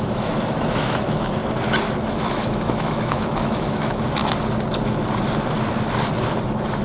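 A steady low mechanical hum with an even background noise, and plastic bin bags crinkling now and then as they are pulled about in a wheelie bin.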